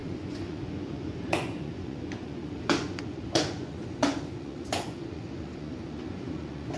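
Hard-soled shoes striking a tiled floor in marching steps: about five sharp knocks evenly spaced, over a steady hum of room noise.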